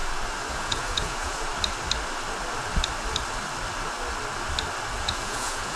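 Short sharp ticks from the keys of a Pulsar2 telescope-mount hand controller being pressed to step through its menus, about eight of them at uneven spacing, many in close pairs, over a steady hiss.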